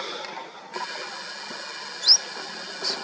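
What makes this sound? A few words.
chirp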